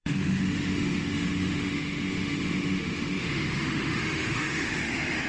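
A field of motocross bikes revving at the start gate, engines held at a steady pitch; about three and a half seconds in they launch off the gate and the steady note breaks up into a dense, rough full-throttle din of many engines.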